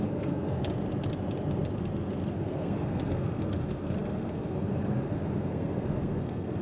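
Inside a moving car's cabin: steady engine and tyre noise from driving along the road.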